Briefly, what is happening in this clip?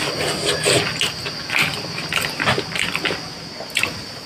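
Close-up chewing of crisp puffed rice (muri) mixed with ghugni, with irregular crunches. Fingers scrape and scoop the dry puffed rice on a banana leaf.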